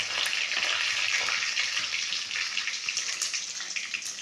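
Hot oil sizzling in a kadai as a tempering of mustard seeds, cumin and dal fries, with light crackling pops of the spluttering seeds. The sizzle eases slightly toward the end.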